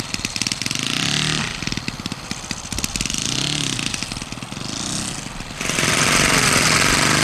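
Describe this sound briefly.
Kolm 65 cc four-stroke engine of a large radio-controlled model aircraft running throttled back, its level rising and falling as the model lands and rolls on grass.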